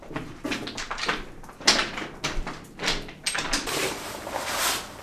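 Irregular rustling and scuffing of handling, jacket fabric and gear being worked by hand, with a few sharper knocks.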